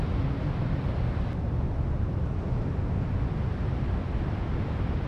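Swollen, muddy river pouring over a long low weir and churning through the rapids below: a steady, unbroken rush of water.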